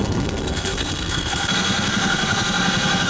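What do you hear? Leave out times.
CH-47F Chinook tandem-rotor helicopter in flight, heard from inside the cabin: a loud, steady rotor beat and the running of its twin turboshaft engines, with high, steady whining tones from the drive system.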